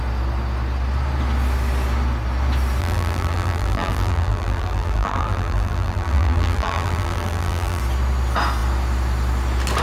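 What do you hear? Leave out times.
Heavy diesel engine idling with a steady low hum.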